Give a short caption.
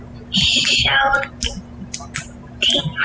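A child's faint, thin-sounding voice answering, hard to make out, with a few short clicks between the phrases.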